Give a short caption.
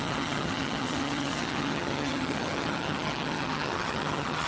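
Tracked excavator's diesel engine running steadily with a constant drone while it tears down a brick building.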